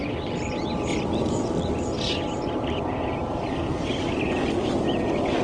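Small birds chirping repeatedly over a steady low outdoor rumble.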